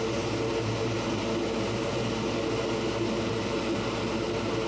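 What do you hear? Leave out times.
Hot air rework station blowing steadily, a continuous hiss with a faint hum, while capacitors are reflowed into place in flux.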